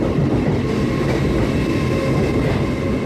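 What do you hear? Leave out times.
LNER Azuma high-speed train pulling away from a platform and accelerating past: a steady rumble with several whining tones from the traction equipment, one rising in pitch as it picks up speed.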